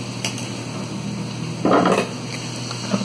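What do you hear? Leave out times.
Hands handling a grosgrain ribbon bow and its kite thread: faint rustling and a few light clicks.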